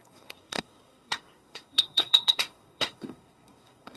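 Irregular sharp ticks and clicks from a glass beaker of solution sitting on a hot electric coil hotplate, with a quick run of four high, ringing glassy clinks about two seconds in.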